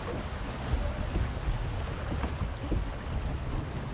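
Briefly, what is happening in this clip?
Wind buffeting the microphone and water rushing along the hull of a Farr 280 racing sailboat under way downwind, as a steady noise. A few faint knocks are heard from the deck.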